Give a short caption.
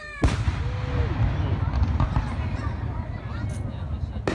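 Aerial firework shells bursting.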